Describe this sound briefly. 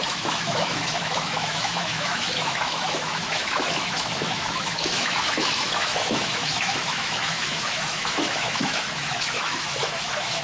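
Garden fountain splashing steadily, water jets falling into a pond and a lion-head spout running into a basin.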